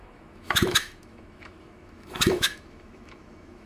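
Two short bursts of sharp snapping clicks about a second and a half apart as the rebuilt Honda Z50R engine is turned over for a spark test: the spark snapping, a sign the new ignition is making spark.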